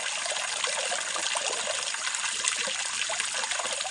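Thin streams of water falling and splashing into a pond, a steady trickling splash.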